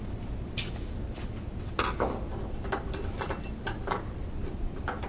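Light metallic clinks and rattles, a scatter of sharp clicks, as metal shelving hardware is handled.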